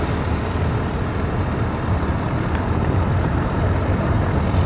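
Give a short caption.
Dacia Duster SUV driving up a mountain road.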